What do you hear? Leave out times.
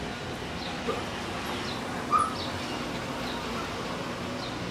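Birds chirping.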